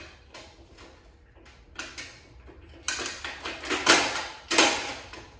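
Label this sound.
miter saw stand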